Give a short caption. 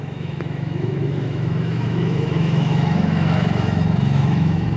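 Motorcycle passing by on the road.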